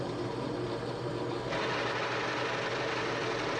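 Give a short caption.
Electric drill running under load, boring through a steel delivery valve holder, with a steady motor hum.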